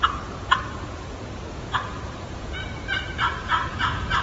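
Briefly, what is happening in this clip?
Zink Wicked Series box call played as a turkey call: a few single sharp clucks.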